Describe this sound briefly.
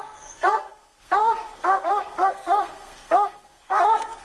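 Pack of hunting hounds baying at the foot of the tree where they hold a treed cougar.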